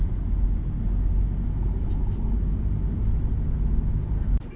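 Steady low rumble of a bus in motion, engine and road noise heard from inside the cabin, with a few faint ticks and rattles. It breaks off abruptly near the end.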